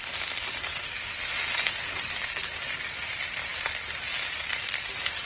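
Onions, red peppers, snow peas and mushrooms sizzling steadily in sesame oil in a nonstick wok as a spatula stirs them, with a few sharp ticks.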